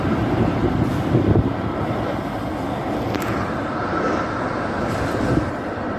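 Diesel railcar train moving away along the station tracks, its engines running with a steady rumble that fades a little as it draws off, with a few sharp wheel clicks over the rails.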